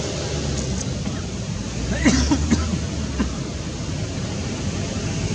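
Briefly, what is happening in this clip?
Steady outdoor rumble and hiss.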